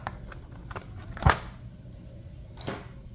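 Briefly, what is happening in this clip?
Clear plastic blister packaging crackling and clicking as toy doll jewellery, a pearl bracelet and rings, is worked out of its tray.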